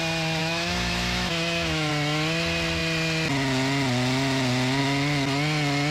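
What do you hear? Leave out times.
Stihl MS 880 two-stroke chainsaw running flat out under load, ripping lengthwise through a large old poplar log in a chainsaw mill.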